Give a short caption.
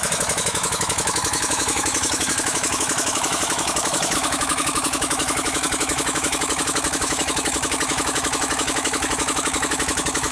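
Single-cylinder stationary diesel engine running steadily, driving a belt-driven tubewell water pump.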